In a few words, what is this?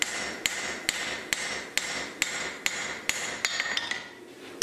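hammer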